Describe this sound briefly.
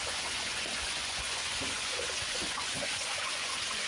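Water trickling over stones in a shallow forest stream.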